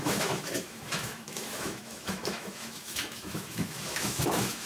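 A large PC case being worked out of its cardboard box and packing: irregular scraping, rustling and knocking of cardboard and packing material, with one louder knock just before the end.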